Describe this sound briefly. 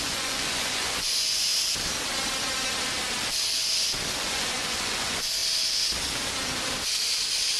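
Angle grinder running with its disc cutting into a stainless-steel corrugated exhaust flex pipe.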